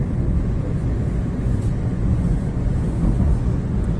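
Moscow 2.0 metro train running at speed, heard inside the passenger car: a steady rumble of wheels on rail with a low, even hum.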